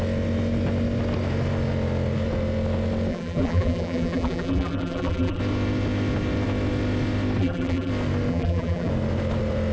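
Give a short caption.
Ducati SuperSport 939's L-twin engine running steadily on the move, its pitch drifting slightly with throttle.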